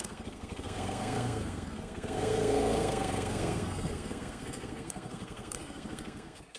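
Bajaj Pulsar RS200's single-cylinder engine running at low speed, swelling briefly twice in revs, then settling and stopping near the end.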